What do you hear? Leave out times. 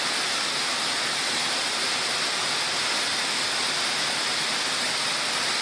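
Optical corn color sorter running: a steady, loud rushing hiss as corn kernels stream down its chutes.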